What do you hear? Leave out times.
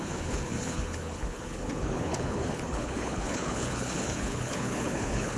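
Surf washing in around the angler's legs, with wind rumbling on the microphone.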